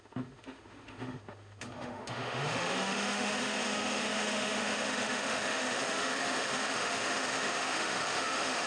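A few handling knocks, then a hair dryer switched on about two and a half seconds in: its motor whine rises briefly and settles, and it blows loudly and steadily into the cardboard-lidded waste-basket enclosure.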